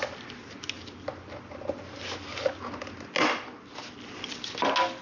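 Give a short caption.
An old, brittle valve cover gasket being picked and pried out of the groove of a VW VR6 valve cover by gloved hands. It gives irregular cracks, snaps and scrapes.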